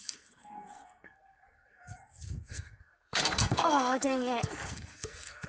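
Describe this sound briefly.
Sharp knocks and handling noise.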